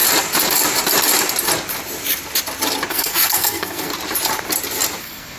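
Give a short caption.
Metal parts of a hand push seeder's frame rattling and clicking as a metal rod is worked between the handle tubes to line up the bolt holes.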